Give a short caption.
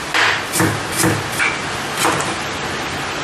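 Crinkle-cut (zig-zag) knife chopping carrot on a wooden chopping board.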